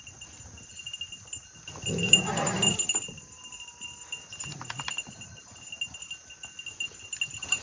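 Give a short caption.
Goats bleating now and then, several louder calls spread through the stretch, over a steady high-pitched tone in the background.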